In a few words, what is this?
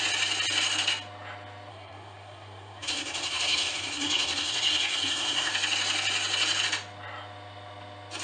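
wood lathe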